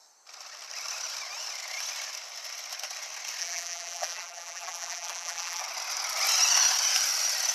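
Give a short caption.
A small motor and gears whirring and rattling, swelling and easing off several times, with a few sudden brief cut-outs.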